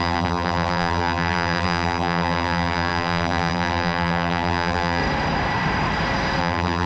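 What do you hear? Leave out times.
Aircraft engine running steadily: an even rush with a constant high whine that neither rises nor falls.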